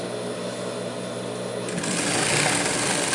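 Industrial lockstitch sewing machine running steadily, stitching through layers of fabric: a motor hum under a fast, even needle chatter that grows busier from about one and a half seconds in.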